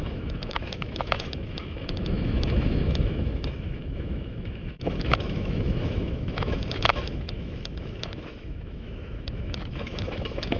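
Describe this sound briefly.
Mountain bike ridden fast down a dirt trail: wind rumble on the microphone and tyre noise, with frequent sharp clicks and rattles from the bike over bumps.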